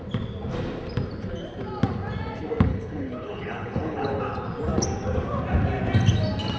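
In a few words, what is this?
basketball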